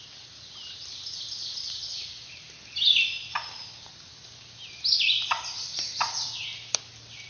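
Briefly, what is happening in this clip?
Wild hen turkey calling: many short, sharp notes, some single and some in quick runs of several, repeated throughout.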